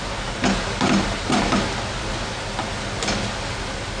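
Silicone spatula knocking and scraping against a non-stick frying pan as thick mawa is stirred. The mawa has cooked down far enough to leave the pan. There is a cluster of louder knocks about a half to one and a half seconds in, then a few fainter ones.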